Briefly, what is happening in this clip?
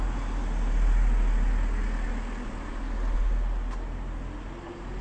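Cars driving past on a narrow town street, engine rumble and tyre noise swelling and fading as several vehicles pass close by one after another.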